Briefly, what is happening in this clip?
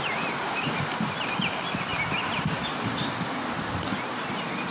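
Soft, faint hoofbeats of a horse trotting on grass.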